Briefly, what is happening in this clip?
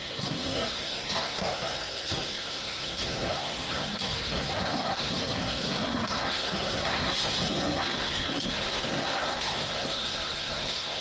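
GWR 57XX-class pannier tank steam locomotive running slowly past with a steady hiss of steam.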